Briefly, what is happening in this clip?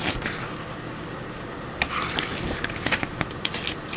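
Pages of a glossy photobook being turned by hand.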